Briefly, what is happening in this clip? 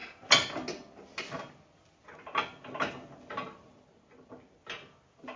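Steel pins and plow-mount hardware being handled and fitted: irregular metal clicks, clanks and short scrapes, some ringing briefly.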